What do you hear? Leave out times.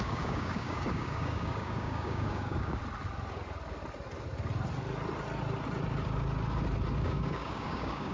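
Steady road traffic noise from running vehicles.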